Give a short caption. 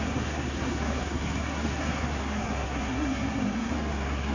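Heavy construction machinery's diesel engine running steadily at a low pitch.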